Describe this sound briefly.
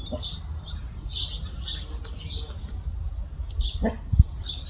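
Small birds chirping and singing throughout, over a low steady rumble.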